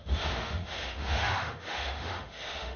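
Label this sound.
pigeon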